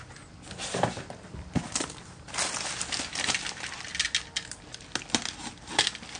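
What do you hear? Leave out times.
Plastic packaging and bubble wrap crinkling and rustling as a parcel of toys is unpacked by hand.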